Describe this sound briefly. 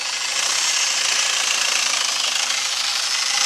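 Cummins 4BT four-cylinder turbodiesel in a Chevy pickup running as the truck drives slowly around, with a steady diesel clatter. It grows louder and quieter several times as the truck moves nearer and farther.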